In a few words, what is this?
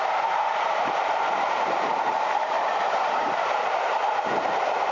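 steam train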